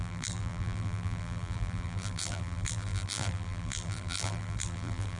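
Ferrocerium rod scraped with its metal striker, about eight sharp rasping strikes at irregular intervals, throwing sparks to light a wad of dryer lint.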